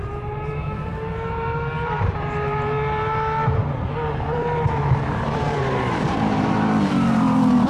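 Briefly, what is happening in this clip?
Porsche 997 GT3 rally cars' flat-six engines at full throttle, very loud. The revs climb through the gears with quick upshifts, and in the later part they rise and fall rapidly as the car brakes, downshifts with throttle blips and accelerates again.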